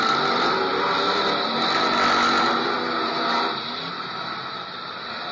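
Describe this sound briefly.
Demolition derby car engines revving hard as the cars shove into each other.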